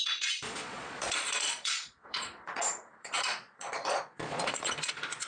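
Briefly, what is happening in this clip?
Steel parts handled and set down on a steel-topped workbench.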